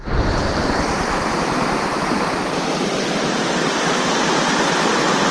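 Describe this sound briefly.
River water rushing steadily.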